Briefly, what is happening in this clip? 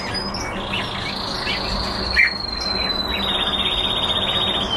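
Several cage birds calling.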